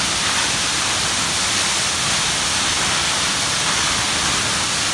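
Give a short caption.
Steady rush of a tall waterfall plunging onto rocks and into a shallow pool: an even hiss of falling water, with a slightly louder splash standing out now and then.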